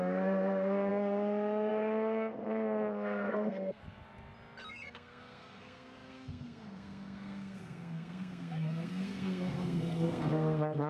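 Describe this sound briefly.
Suzuki Swift rally car engine revving hard, its pitch climbing and dropping back at each gear change as the car accelerates away.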